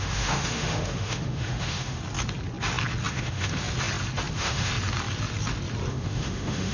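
Knife cutting through the crisp fried crust of a large breaded deep-fried squid, giving an irregular crackling crunch over a steady low hum.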